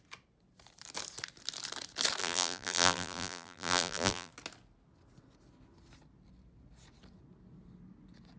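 A Topps baseball card pack's wrapper being torn open and crinkled in a run of loud rasps lasting about four seconds. After that come only faint soft ticks of the cards being handled.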